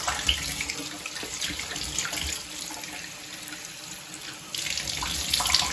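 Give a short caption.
Bathroom sink tap running while water is splashed onto the face in handfuls, rinsing off a clay mask.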